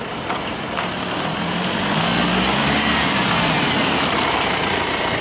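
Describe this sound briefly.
BMW 1 Series hatchback driving up and turning in close.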